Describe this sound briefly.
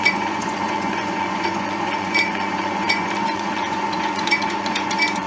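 Metal lathe running steadily.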